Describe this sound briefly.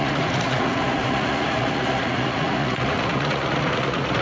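29 x 80 inch Monarch engine lathe running with a steady mechanical hum from its drive.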